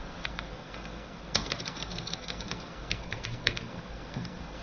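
Typing on a computer keyboard: a run of irregular key clicks in quick flurries, thickest in the middle.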